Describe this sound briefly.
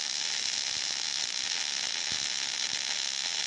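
MIG welding arc crackling and sputtering steadily as a vertical-down fillet weld is run.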